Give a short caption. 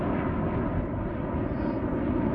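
Four Blue Angels F/A-18 Hornet jets passing overhead in formation.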